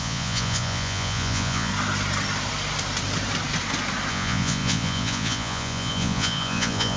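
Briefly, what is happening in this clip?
Ride-on miniature railway train running along its track: a steady low engine drone from the Union Pacific-style locomotive with sharp clicks from the wheels on the rails.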